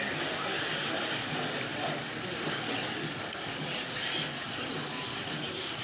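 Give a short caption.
Electric 1/10-scale off-road RC buggies racing on a clay track: a steady mix of high motor whine and tyre noise that swells and fades as the cars pass.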